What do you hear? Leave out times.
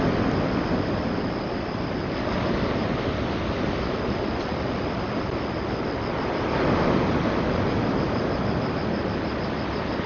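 Ocean surf on a pebble shore with wind on an outdoor camera's microphone.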